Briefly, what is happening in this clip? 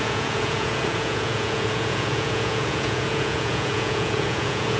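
Self-propelled sweet corn harvester running steadily as it picks.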